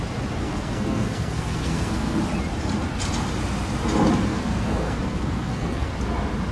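Steady low rumble of a slow-moving freight train, with a few faint clicks about halfway through and a brief swell in the rumble a little later.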